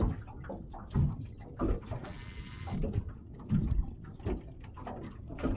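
Water lapping and slapping against a small boat's hull in irregular knocks, with a brief hiss about two and a half seconds in.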